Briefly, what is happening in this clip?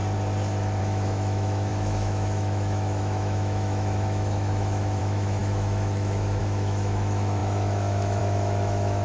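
Steady electrical hum of an aquarium's internal power filter pump.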